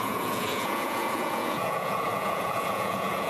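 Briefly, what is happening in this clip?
Propane torch flame running steadily: a loud, even rushing noise with a whistling tone in it that shifts in pitch a few times.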